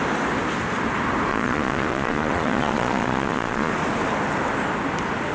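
Steady outdoor background noise, a low rumble and hiss with no distinct events.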